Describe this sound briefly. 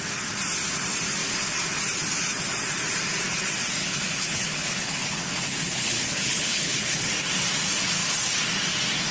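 Cessna A-37 Dragonfly's twin turbojet engines running as the jet taxis.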